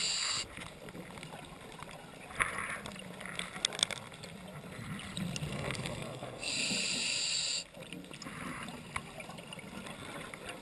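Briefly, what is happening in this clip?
Scuba diver's regulator exhausting bubbles underwater.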